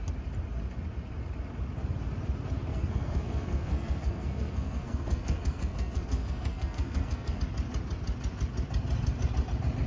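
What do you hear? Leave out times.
Car engine idling with a low rumble, heard from inside the cabin with the side window lowered.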